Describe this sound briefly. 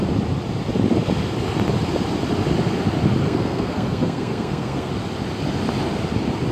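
Sea surf breaking and washing up onto a sandy beach, with wind buffeting the microphone.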